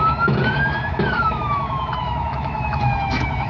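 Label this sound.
police siren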